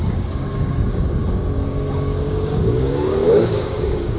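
A Ferrari V8 engine running at low speed as the car pulls slowly past, with a short blip of revs that rises and falls about three seconds in.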